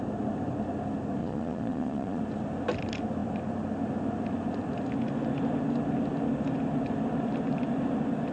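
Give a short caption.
Steady hum of a car driving at road speed.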